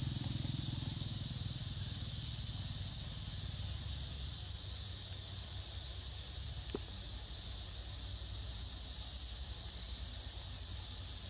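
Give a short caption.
Steady high-pitched drone of insects in the surrounding forest, over a low rumble.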